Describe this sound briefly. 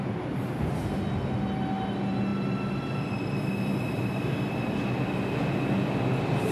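R142 subway train pulling out of the station.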